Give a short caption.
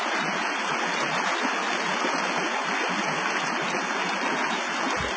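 Shallow rocky stream running, a steady even rush of water.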